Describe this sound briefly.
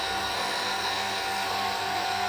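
Electric high-pressure washer pump running steadily with a whine, its water jet spraying into a ceiling cassette air conditioner's evaporator during cleaning.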